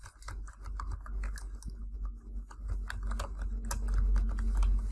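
Typing on a computer keyboard: a quick, irregular run of key clicks over a steady low hum.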